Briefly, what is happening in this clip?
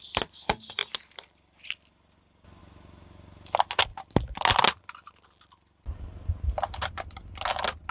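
Objects being crushed under a car tyre: bursts of sharp cracks and crunches in three clusters.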